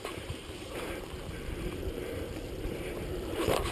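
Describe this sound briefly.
Mountain bike riding fast down a dirt forest trail.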